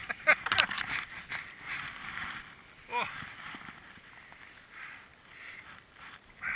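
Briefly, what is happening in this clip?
Skis scraping and hissing through chopped-up snow on a steep descent.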